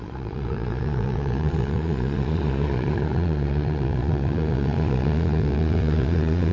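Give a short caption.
Class 37 diesel locomotive's English Electric V12 engine passing under power with smoke at the exhaust.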